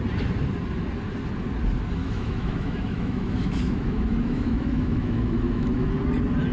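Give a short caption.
Electric commuter train pulling away from a station and accelerating, heard from inside the front car behind the driver's cab. A motor whine rises in pitch over the rumble of wheels on rails, growing louder as the train gathers speed.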